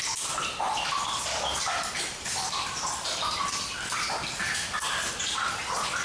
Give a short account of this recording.
In a two levels pit between the grey level and the red level (coulours of stones), the sound of water.